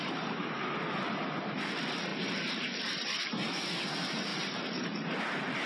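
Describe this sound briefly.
A loud, steady rushing roar from an anime boxing fight's soundtrack as the two boxers close in and trade punches.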